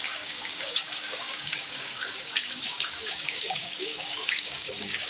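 Water splashing steadily into a small fish pond: a constant hiss dotted with many small ticks of droplets landing on the surface.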